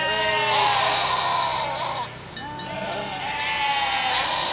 Unnamed Road, Isle of Bute, UK - Sheeps Lament at the Edge of St. Blanes Chapel
Recorded with a pair of DPA4060s and a Tascam DR-100 MKIII